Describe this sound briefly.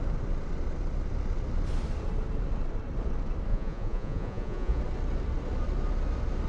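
Hero Xpulse 200's single-cylinder engine running at a steady cruising speed, under heavy wind rush buffeting the microphone.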